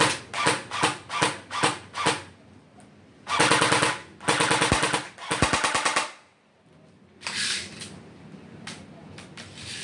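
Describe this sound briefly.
Double Eagle UMP45 airsoft electric gun (AEG) firing.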